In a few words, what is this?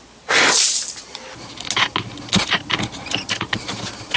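drill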